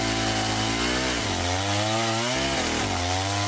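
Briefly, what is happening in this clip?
Gas chainsaw revved to full throttle and cutting into a dead tree's trunk to make the felling notch. Its engine pitch dips and recovers as the chain bites the wood.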